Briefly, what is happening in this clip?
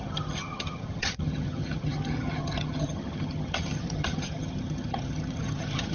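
Cleaver scraping the scales off a large fish on a wooden chopping board.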